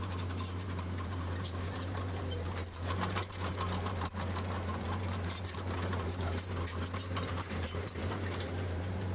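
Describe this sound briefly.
Tracked rock-drilling rig running with a steady low engine hum and scattered clicks.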